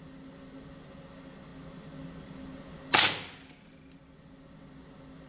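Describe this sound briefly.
Five suppressed .22 LR rifle shots from an HK416 rimfire fitted with a YHM Phantom 22 suppressor, each a sharp crack with a short echo off the indoor range.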